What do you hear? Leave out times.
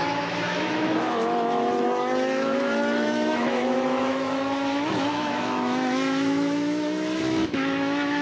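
V10 engine of a Lamborghini Huracán LP 620-2 Super Trofeo race car at full throttle on track, its pitch climbing and snapping back down again and again with quick upshifts through the sequential gearbox.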